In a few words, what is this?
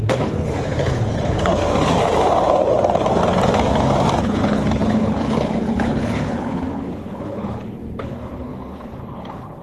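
skateboard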